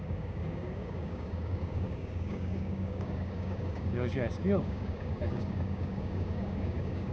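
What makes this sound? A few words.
vehicle engine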